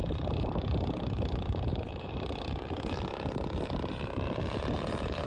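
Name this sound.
model airplane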